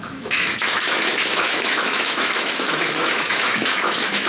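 Audience applauding, starting suddenly about half a second in and keeping up as a dense clatter of many hands.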